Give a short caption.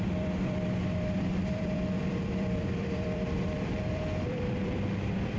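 Embraer E170's twin GE CF34-8E turbofans at taxi power, heard from inside the cabin: a steady rumble with a few steady whining tones.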